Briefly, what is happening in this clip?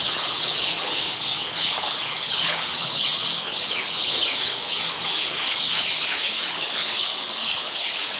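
Outdoor background of many small birds chirping continuously, a dense high twittering with no single call standing out.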